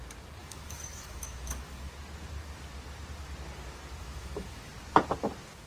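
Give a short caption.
Ramrod working down the barrel of a muzzle-loading underhammer percussion pistol to seat the load: a few faint clicks.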